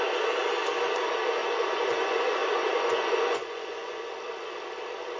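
Open-squelch receiver hiss from a Midland 4001 FM CB radio's speaker, a steady rushing noise with no signal on the channel, which drops in level about three seconds in. A few faint clicks come as the channel selector is turned.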